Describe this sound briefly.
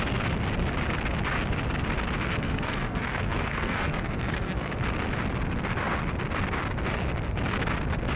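Wind buffeting the microphone over the crackle of mountain-bike tyres rolling on a gravel track, with small knocks and rattles from bumps.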